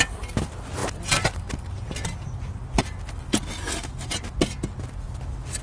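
A metal shovel knocking and scraping among charred logs and fire-pit stones, about a dozen irregular sharp knocks, as a doused campfire is stirred to make sure it is completely out.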